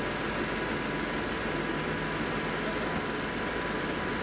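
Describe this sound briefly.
Industrial thickness planer running and planing a wooden board, a loud, steady machine noise.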